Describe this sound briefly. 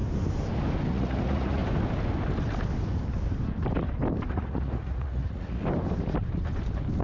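Mountain bike ridden fast downhill over a dry dirt track. Loud, steady wind rush on the camera's microphone, broken by frequent short knocks and rattles from the bike over rough ground.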